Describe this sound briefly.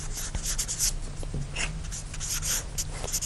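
Whiteboard marker writing on a whiteboard: a run of faint, quick scratching strokes as words are written out.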